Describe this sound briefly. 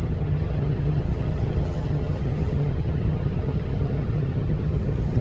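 Car wash air dryer blowers running at full blast over the car, a steady loud rushing rumble heard from inside the car's cabin.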